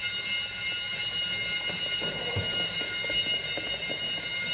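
Electric school bell ringing continuously.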